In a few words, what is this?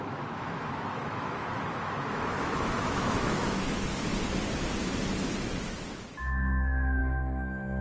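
thunderstorm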